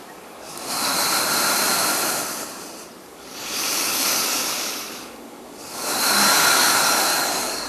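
A woman breathing slowly and audibly while holding downward-facing dog: three long, even breaths of about two seconds each, with short pauses between.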